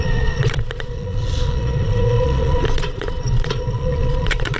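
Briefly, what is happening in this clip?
Bobcat E10 mini excavator running, its engine giving a steady low rumble under a steady high whine, with sharp knocks several times as the machine works at a stump.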